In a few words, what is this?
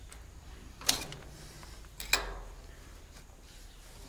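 screwdriver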